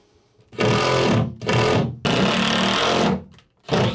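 Cordless drill driving a screw through a plywood slat support to pull two plywood layers together. It runs in three bursts of about a second or less, with short pauses between.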